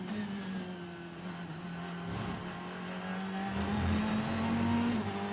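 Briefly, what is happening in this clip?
In-car sound of a Ferrari GT3 race car's V8 engine at full throttle, pulling up through the gears, its pitch climbing and dropping back at each upshift.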